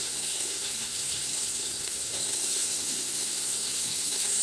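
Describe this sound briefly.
Spiced curry paste with paneer and potatoes sizzling in a steel kadai over a gas flame.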